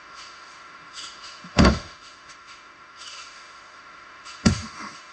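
Two cornhole bean bags landing with a thud on the cornhole boards, about three seconds apart.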